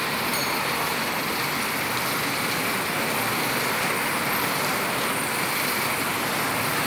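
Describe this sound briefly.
Steady road traffic noise: a constant rush of passing vehicles, even throughout with no single event standing out.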